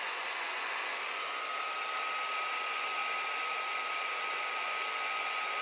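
Clevo P170EM gaming laptop's cooling fans running flat out, a steady rushing hiss, with the Core i7-3720QM at full load and about 90 °C under a Prime95 stress test. About a second in, a steady high whine joins the fan noise and holds.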